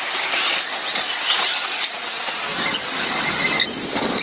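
Radio-controlled off-road model cars running on the track: a steady high whir of motors and tyres with a few short squeaks.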